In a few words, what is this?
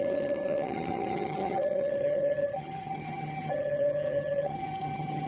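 level crossing alarm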